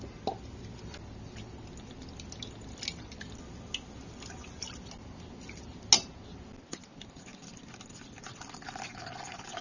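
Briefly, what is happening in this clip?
A few clinks against a glass bowl, the first ringing briefly.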